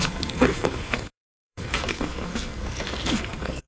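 A one-week-old Great Pyrenees puppy suckling at a baby-bottle nipple: small wet sucking and smacking clicks. The sound cuts out to complete silence twice.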